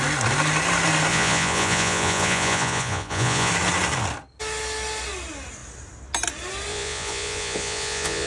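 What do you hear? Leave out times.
Electric mixer grinder grinding ginger and garlic pieces in its steel jar: a loud motor whir whose speed dips and rises several times.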